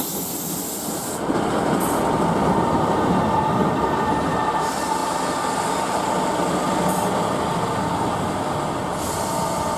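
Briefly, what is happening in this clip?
Class 158 diesel multiple unit running along the platform.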